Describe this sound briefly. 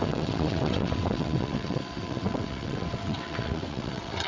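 JCB backhoe loader's diesel engine running under load while it digs and swings soil into a tipper truck, with a steady whine whose pitch dips briefly several times as the arm works.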